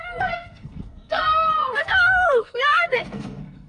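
Boys' excited wordless cries: a short shout at the start, then several long, pitch-sliding shouts from about a second in, fading near the end.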